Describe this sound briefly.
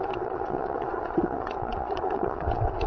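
Underwater sound picked up by a camera in a waterproof housing.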